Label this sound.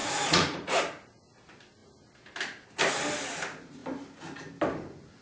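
power drill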